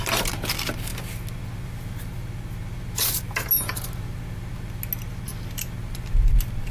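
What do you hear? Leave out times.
Small metal parts clinking and rattling by hand.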